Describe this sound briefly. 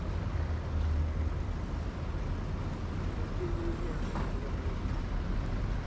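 Steady city street traffic noise: a continuous low rumble of road vehicles, with voices of passers-by mixed in.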